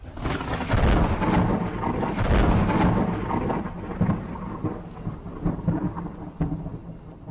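Thunderstorm: a long peal of thunder over steady rain. The rumble builds about half a second in, stays loud for a couple of seconds, then slowly dies away with a few sharper cracks.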